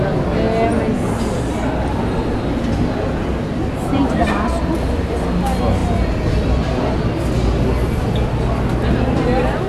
Public Market, Curitiba, Brazil
Largest public market in Curitiba, Brazil
Paraná, Brasil